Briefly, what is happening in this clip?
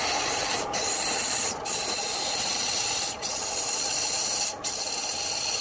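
Hand-held turning tool cutting a spinning wooden blank on a lathe.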